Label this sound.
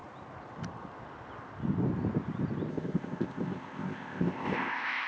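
wind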